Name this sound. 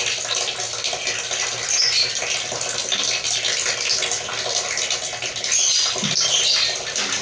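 lory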